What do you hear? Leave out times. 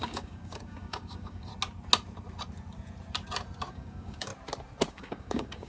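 Scattered light clicks and taps from a TV circuit board and its wiring being handled.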